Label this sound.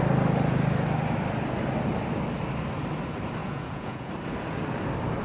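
background rumble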